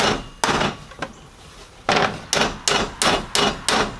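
Hammer driving 7-penny nails into the box-joint corner of a wooden Langstroth hive body: two strikes, a gap of about a second and a half, then a run of about seven quick strikes.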